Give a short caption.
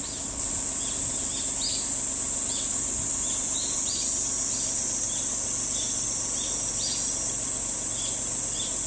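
A steady, high-pitched insect drone.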